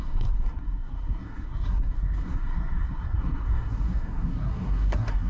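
Steady low rumble of a car's engine and tyres heard from inside the cabin while the car drives slowly.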